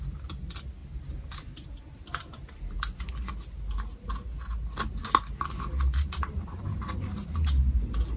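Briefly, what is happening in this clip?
Scattered light clicks and scratches of a piston ring being worked into its groove on an aluminium piston by gloved hands.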